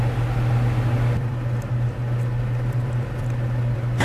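Steady low hum under faint room noise, with no distinct event.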